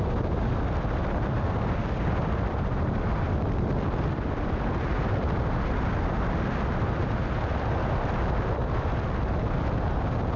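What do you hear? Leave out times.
Freefall wind blasting across a helmet-mounted camera's microphone: a loud, steady rush of air noise.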